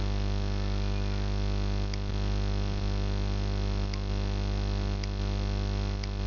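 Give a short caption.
Steady electrical mains hum from the recording setup, loud and constant, with a few faint mouse clicks later on.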